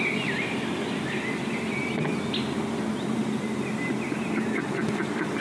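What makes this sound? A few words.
eagle chick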